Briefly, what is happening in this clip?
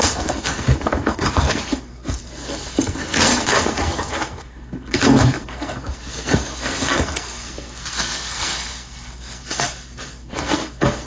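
Cardboard shipping box being opened by hand: a knife slitting the packing tape.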